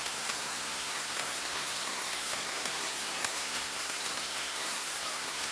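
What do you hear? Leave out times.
Steady rain falling: an even hiss with scattered small drop ticks throughout.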